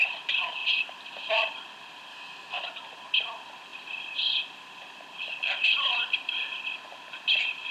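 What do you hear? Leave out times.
Talkboy cassette recorder playing back recorded movie dialogue at its slowed speed through its small speaker: tinny, drawn-out voices that can't be made out, over a faint hiss and a steady thin tone.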